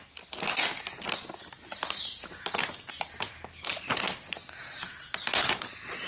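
Clear plastic packaging crinkling and crackling in the hands as the sealed packet is opened, in irregular rustles with a few sharper crackles, the loudest about half a second in and near the end.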